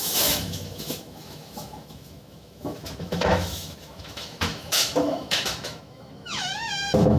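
Scattered knocks and clattering bumps, and a brief wavering high-pitched cry about six and a half seconds in.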